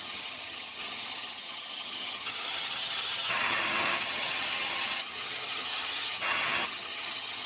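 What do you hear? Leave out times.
Homemade belt grinder running, its abrasive belt grinding the steel blade of a Bowie knife with a steady rasping hiss over the hum of its electric motor, as the blade's profile is corrected.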